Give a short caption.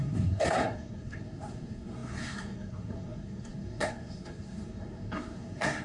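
A few light knocks and clicks of objects being handled and set down on the floor.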